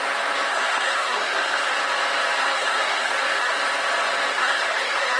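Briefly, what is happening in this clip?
Metal lathe running at steady speed while its cutting tool turns a PVC tube and throws off plastic chips.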